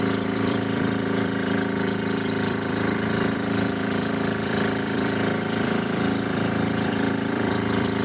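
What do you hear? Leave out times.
Outrigger fishing boat's engine running steadily at an even speed, a constant drone with no change in pitch.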